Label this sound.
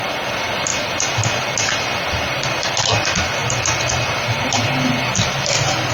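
computer mouse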